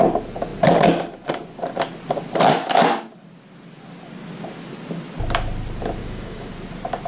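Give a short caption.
Plastic clicks, knocks and rattles of a Nerf blaster and its parts being handled, in irregular clusters.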